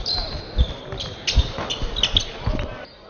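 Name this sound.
basketball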